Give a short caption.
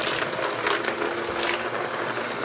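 Dyson upright vacuum cleaner running with a steady motor whine as it sucks up a pile of coarse debris from the carpet.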